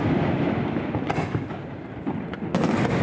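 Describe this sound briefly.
Aerial fireworks going off in quick succession: a dense, continuous rumble and crackle of launches and shell bursts.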